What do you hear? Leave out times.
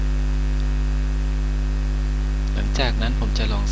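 Steady electrical mains hum in the recording, a constant low drone with a buzzy overtone.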